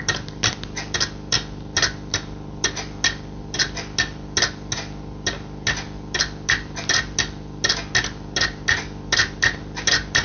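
Plastic escapement of an Academy da Vinci Clock model kit ticking faintly and evenly, about three ticks a second, as the wound-up weight basket drives the gear train.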